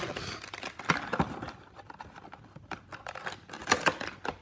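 Stiff clear plastic packaging of a model aircraft being handled and pried apart: irregular crinkles and clicks of the plastic box and blister tray, with the sharpest clicks about a second in and again near the end.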